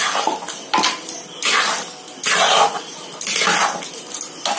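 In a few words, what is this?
spatula and pan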